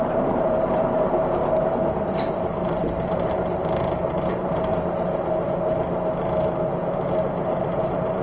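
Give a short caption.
Cabin sound of a Hino Blue Ribbon II city bus with its diesel engine and drivetrain running, a steady high whine over the engine note.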